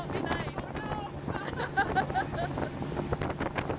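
Motorboat engine running steadily at towing speed, with wind on the microphone and rushing wake water, under people's voices calling out and laughing, with a quick run of short repeated cries about halfway through.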